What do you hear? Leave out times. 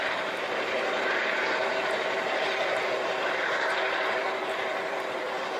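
MH-65 Dolphin helicopter flying low and slow over the water: a steady turbine and rotor whine with a rushing noise that swells and fades a few times.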